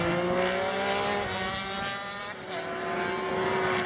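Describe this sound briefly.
Racing motorcycles passing one after another, their pitch rising and falling as they accelerate and slow through the turns.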